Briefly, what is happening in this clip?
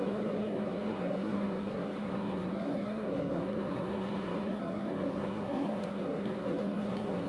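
BCS 740 two-wheel tractor's Honda GX390 single-cylinder four-stroke engine running steadily under load, driving a flail mower.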